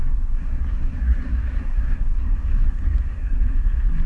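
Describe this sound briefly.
Steady wind rumble on an action camera's microphone while riding along a bumpy dirt trail, with a few short knocks from the ride over the ground.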